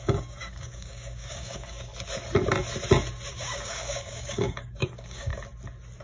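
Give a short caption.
Handling noise of a ribbon being tied around a tin can: the fabric rubbing and rustling, with several sharp knocks as the can is moved on the tabletop.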